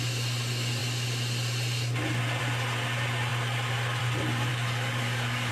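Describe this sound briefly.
Top-loading washing machine running, its wash plate churning clothes in water: a steady low motor hum under a constant hiss of splashing water, with a few faint knocks.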